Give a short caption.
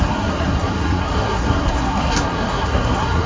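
Cab noise of a Ford-chassis bus conversion under way: a steady low engine and road rumble.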